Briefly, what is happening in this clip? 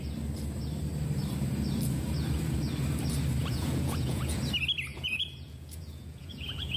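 Sooty-headed bulbul calls.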